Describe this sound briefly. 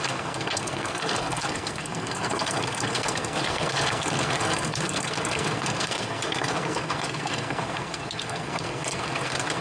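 Hail falling with rain, a steady hiss dotted throughout with sharp clicks of hailstones striking hard surfaces such as the wooden porch deck.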